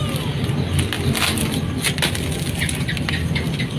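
Angora-Persian cross kittens scuffling and play-fighting on a hard floor: scattered light taps and scrapes of paws and bodies, with a faint short mew right at the start.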